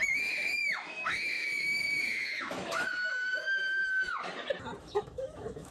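Three long, high-pitched human screams in quick succession, each held at a steady pitch, the third a little lower. They are followed by scattered knocks and scuffling.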